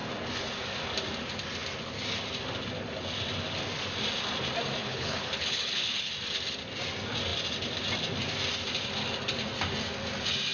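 Coffee roasting machine running: its paddle sweeps the beans around the stainless steel pan, a steady rattling hiss of beans over a machine hum, as the batch pours out into the cooling tray.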